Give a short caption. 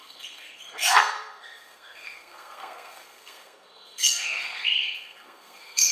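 Birds calling.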